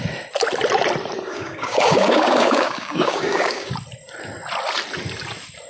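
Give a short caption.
Shallow muddy pond water sloshing and splashing in irregular bursts as hands work and pull weeds in the shallows at the bank.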